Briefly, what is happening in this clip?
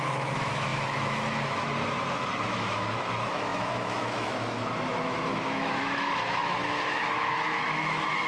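A pack of front-wheel-drive compact race cars lapping a paved oval, several engines running at once and rising and falling in pitch as they go through the turns.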